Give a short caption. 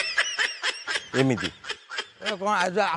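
High-pitched snickering laugh.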